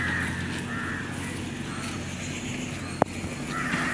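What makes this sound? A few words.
crow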